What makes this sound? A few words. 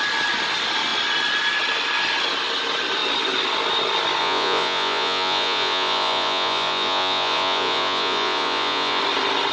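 concrete saw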